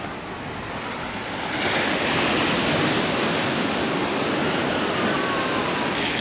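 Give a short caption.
Ocean surf on the shore.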